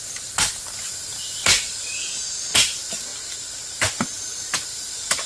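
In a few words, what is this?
insects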